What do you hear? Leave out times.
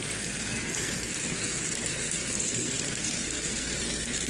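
Heavy tropical rain falling steadily on a paved road and leaves, a continuous hiss.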